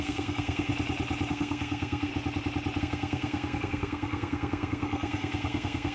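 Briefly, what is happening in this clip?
Suzuki Raider R150's single-cylinder four-stroke engine idling steadily through an exhaust with its catalytic converter removed, giving an even, unrevved putter.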